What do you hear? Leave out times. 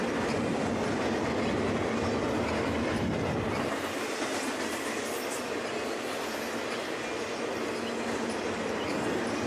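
Double-stacked container cars of a freight train rolling past: a steady noise of steel wheels on rail, with occasional light ticks.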